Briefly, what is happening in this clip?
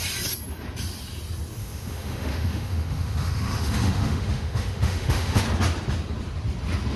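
Coal cars of a freight train rolling past close by: a steady rumble of steel wheels on rail with irregular clicking and clatter as the wheels cross rail joints.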